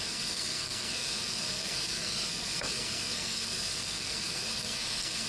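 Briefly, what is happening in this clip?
A knife slicing banana rounds into a non-stick frying pan: a few light clicks as the blade or slices touch the pan.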